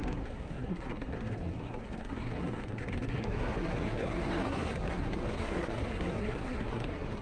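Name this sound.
wind noise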